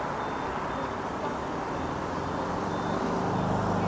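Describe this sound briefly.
City street traffic: cars passing one after another, swelling and fading.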